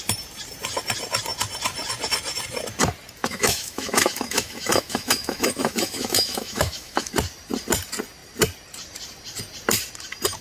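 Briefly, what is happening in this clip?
Hatchet blade striking and shaving a thin wooden stick.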